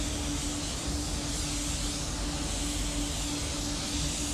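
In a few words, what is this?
spray gun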